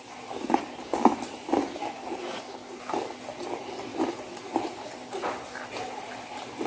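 Close-up mouth sounds of fried chicken being chewed: a run of short, irregular smacks and crunches, about one to two a second.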